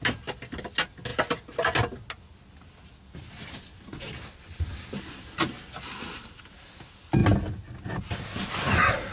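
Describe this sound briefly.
Clicks and rustling of someone settling into a van's driver seat.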